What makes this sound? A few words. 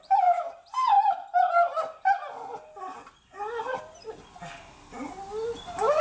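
dog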